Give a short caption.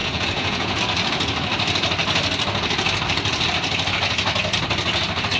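Big Thunder Mountain Railroad mine train being hauled up its chain lift hill: a steady, rapid mechanical clatter and rattle over a low rumble.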